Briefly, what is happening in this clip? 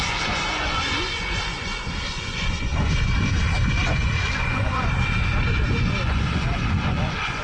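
Xicoy X-45 model gas turbine of an RC jet running in flight, a steady whine and hiss from the airborne model.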